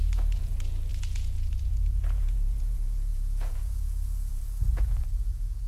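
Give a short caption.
Dry corn stalks and leaves rustling and crackling as someone moves through a cornfield, heard as scattered crisp rustles over a low steady rumbling drone.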